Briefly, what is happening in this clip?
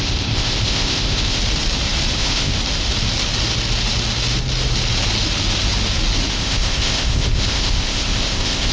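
Heavy rain pelting a car's roof and windscreen, heard from inside the cabin, with tyres hissing over the wet road. Underneath runs a low engine drone whose pitch shifts up and down a few times.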